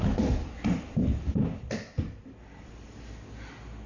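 Dull thumps and scuffs of a body rolling across a bare concrete floor, a quick series of about eight knocks over the first two seconds.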